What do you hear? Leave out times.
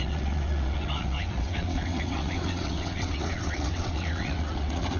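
Race car engines on a short oval. First a deep, heavy rumble from a field of modifieds circling at pace speed behind the pace truck.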